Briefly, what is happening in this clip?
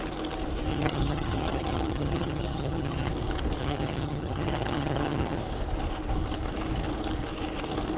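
Bicycle riding noise: wind buffeting the bike-mounted camera's microphone in gusts, over the rushing of tyres on the road and a steady hum.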